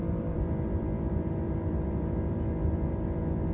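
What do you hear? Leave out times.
A motor vehicle engine accelerating.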